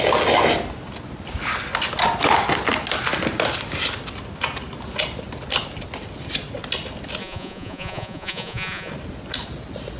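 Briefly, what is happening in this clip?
A man eating instant noodles from a paper cup: chopsticks clicking against the cup, with short bursts of slurping and chewing.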